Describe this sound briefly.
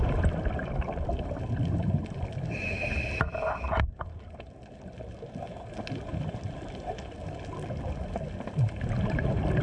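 Scuba regulator breathing underwater.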